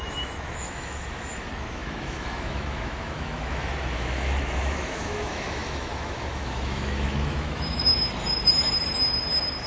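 Steady low rumble of road traffic, with a few thin high chirps about seven and a half seconds in.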